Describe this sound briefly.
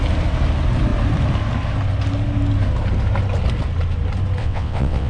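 Diesel engine of a SHERP amphibious vehicle running, its pitch stepping up and down as the vehicle drives down the bank and into the water.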